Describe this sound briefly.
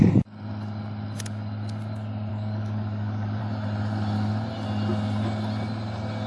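Distant diesel excavators and trucks working.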